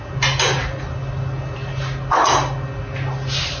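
Three short rustling sounds as a filled pita falafel wrap is handled and folded, the middle one loudest, over a steady low hum.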